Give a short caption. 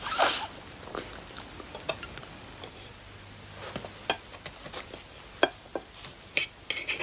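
Cutlery clinking and scraping on plates at a dinner table.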